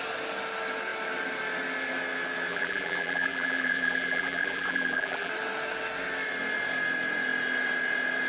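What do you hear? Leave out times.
Electric drill mounted in a homemade drill press, running with a steady whine as it bores holes in plywood. Its pitch shifts a little as the bit takes load.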